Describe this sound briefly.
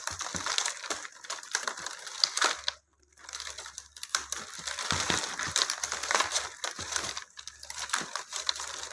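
Stiff plastic weaving tape crinkling, rustling and clicking as strips are threaded and pulled through a woven tray by hand, irregular, with a few brief pauses.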